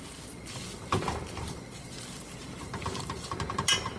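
A metal spoon stirring fresh drumstick leaves in a stainless steel pot: soft rustling and scraping, then a run of light ticks and one sharp clink of the spoon against the pot near the end.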